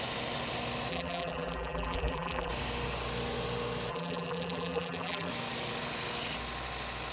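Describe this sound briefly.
Bucktool combination sander with a 4-inch belt and an 8-inch disc, running steadily while a hardwood cutting board is pressed against it to sand off saw burn marks.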